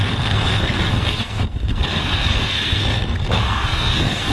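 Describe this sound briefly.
Loud, steady wind rush with a jump plane's engine droning at the open door, carrying on into freefall wind noise on the jumper's microphone.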